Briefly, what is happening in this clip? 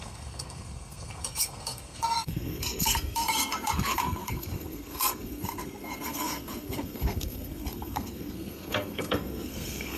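Beaten egg sizzling in a hot aluminium hot-sandwich maker over a gas stove, with a spoon clicking and scraping against the metal pan as the egg is stirred.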